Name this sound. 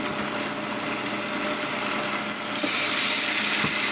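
frying pan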